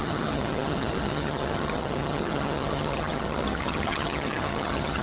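Steady wash of shallow sea water lapping, with wind buffeting the microphone.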